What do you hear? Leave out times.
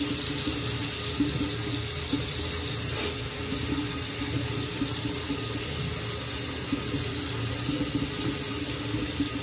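Water running steadily from a sink tap.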